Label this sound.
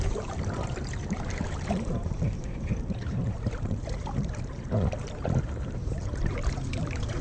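water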